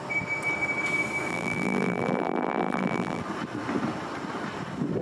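Door closing on a London Underground 1996 Stock train: a steady high warning tone sounds for about two seconds, then the doors slide shut with a loud rush of noise.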